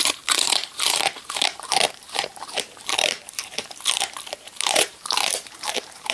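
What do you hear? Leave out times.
Labrador retriever mix dog chewing a duck neck treat.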